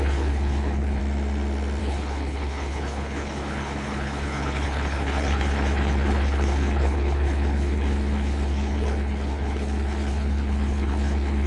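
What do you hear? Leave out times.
Passenger aircraft cabin noise in flight: a loud, steady engine drone with a strong low hum and several steady tones.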